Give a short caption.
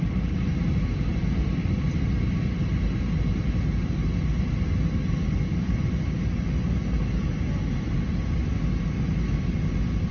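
Steady cabin noise inside a jet airliner on descent: a dense low rumble of engines and rushing air, with a faint steady high whine above it.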